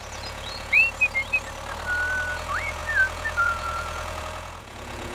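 Tractor engine running steadily at a low, even hum. Short high whistling chirps sound over it between about a half and three and a half seconds in.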